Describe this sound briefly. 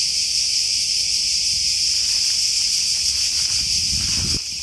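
Steady, loud chorus of summer cicadas singing in the trees.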